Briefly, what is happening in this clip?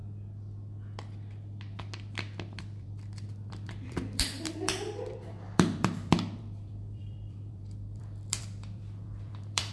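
Plastic wrapping of egg-shaped chocolate candies being handled and torn open.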